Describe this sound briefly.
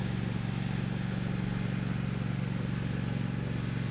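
Camera drone's motors and propellers humming loudly at a steady pitch.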